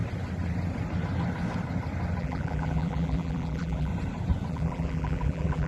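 Pickup truck engine idling steadily close by.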